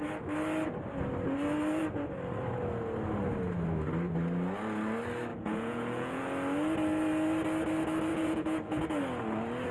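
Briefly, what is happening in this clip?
Rear-wheel-drive stock car's engine heard from inside the cabin, revving hard on a dirt track.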